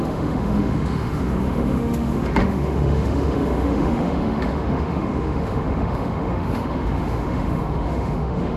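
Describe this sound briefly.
City road traffic.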